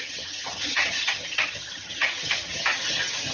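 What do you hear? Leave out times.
A spoon scrapes and clinks chopped garlic from a small bowl into a non-stick wok of olive oil.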